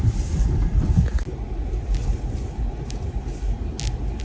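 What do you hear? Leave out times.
Steady low rumble of a car driving on a wet road, heard from inside the cabin, with a few short clicks.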